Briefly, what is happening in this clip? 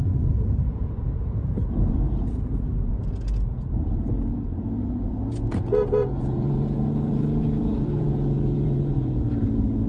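Steady road and engine rumble heard from inside a car.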